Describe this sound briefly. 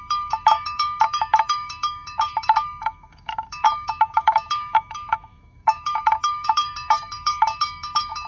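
Metal bell hung on a grazing water buffalo's neck, clanking over and over in irregular runs of quick strikes with short pauses, always ringing at the same two pitches.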